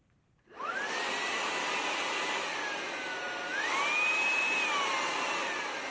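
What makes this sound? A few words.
vacuum cleaner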